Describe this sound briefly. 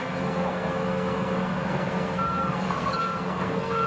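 Volvo EC350E excavator's diesel engine running steadily while it pulls down a building.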